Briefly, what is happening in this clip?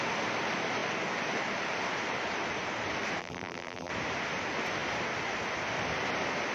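Heavy rain mixed with hail beating on corrugated metal roofs: a steady, dense hiss throughout.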